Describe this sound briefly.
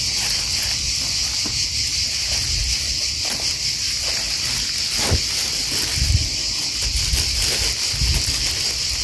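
Crickets chirping in a steady high-pitched chorus.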